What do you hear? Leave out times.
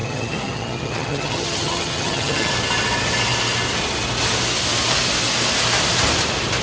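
Cylinder-head casting knock-out machine and surrounding factory machinery.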